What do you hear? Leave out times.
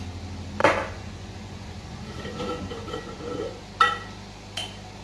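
Glass spice jar and metal spoon clinking against each other and the pot a few times as spices are handled: a handful of sharp, separate clinks.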